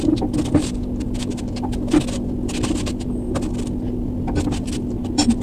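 Kitchen knife cutting a hand-held head of cabbage into a pot: irregular short crisp slicing and scraping sounds, a couple of sharper cuts among them, over a steady low hum.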